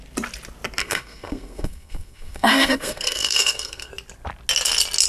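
Drinking from a large plastic water bottle: a few sharp clicks, then two bursts of crackling plastic and swallowing, about two and a half seconds in and again near the end.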